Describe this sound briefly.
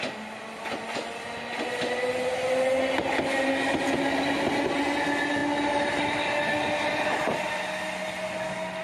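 A Chikuho Electric Railway 3000-series articulated tram accelerating past, its traction drive giving a whine that rises slowly in pitch. The wheels click over the rail joints.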